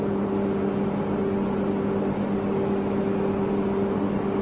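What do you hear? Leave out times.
Steady low electrical hum with a faint high whine above it.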